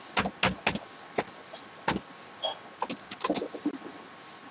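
Typing on a computer keyboard: a string of separate keystrokes at uneven spacing, with a quicker cluster about three and a half seconds in.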